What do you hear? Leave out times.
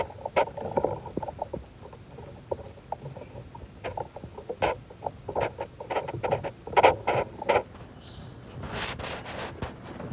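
Quick clusters of small taps and clicks as a male northern cardinal pecks and cracks seed at a plastic seed cup.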